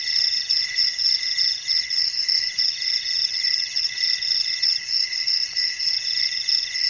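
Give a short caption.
Night chorus of crickets: several fast, pulsing trills at different pitches, one of them coming in short repeated bouts.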